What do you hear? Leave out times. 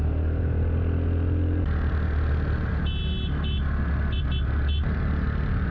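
Motor scooter running steadily under way, its engine drone mixed with road and wind noise.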